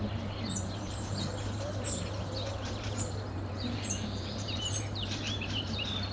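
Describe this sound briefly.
Wild birds singing.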